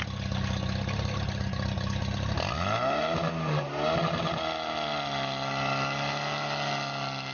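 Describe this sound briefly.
Portable fire pump's engine running low.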